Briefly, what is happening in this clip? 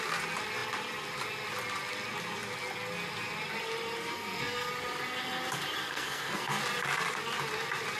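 Two slow juicers, a Hurom HU-300W and a Sharp Juicepresso EJ-CP10B, running together and crushing carrot sticks: a steady motor whine, with clusters of sharp cracking and crunching as carrots are pushed in and broken up by the augers.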